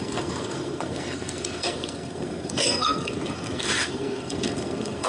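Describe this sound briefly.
Coconut-shell and ember fire crackling with a steady hiss and scattered sharp pops.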